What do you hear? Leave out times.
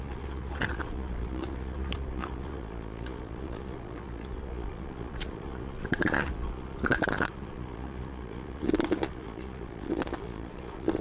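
Slate pencil being bitten and chewed right against a clip-on microphone: crisp snaps as pieces break off.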